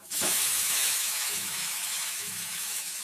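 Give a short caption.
A chicken-keema-topped kari dosa flipped face down onto a hot tava.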